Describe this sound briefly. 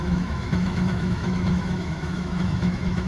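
Kubota combine harvester running steadily while it cuts and threshes rice, a loud, even engine drone with a strong low hum.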